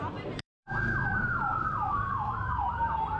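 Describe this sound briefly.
Emergency vehicle siren sounding in two patterns at once.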